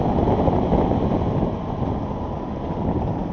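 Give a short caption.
Enduro motorbike engine running hard.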